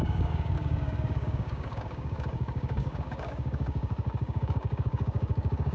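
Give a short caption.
Honda motorcycle engine running under way on a dirt track, its revs rising and falling a few times with short dips.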